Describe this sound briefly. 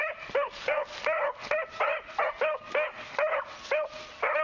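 Beagles baying.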